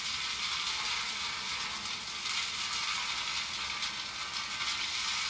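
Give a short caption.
Fishing-port ice plant running.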